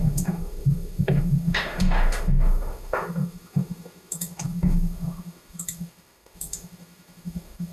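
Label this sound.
computer mouse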